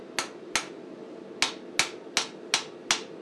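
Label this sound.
hammer on anvil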